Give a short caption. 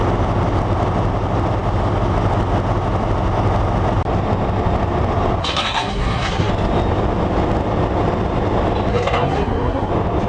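Diesel locomotive running steadily at close range, a low, even drone.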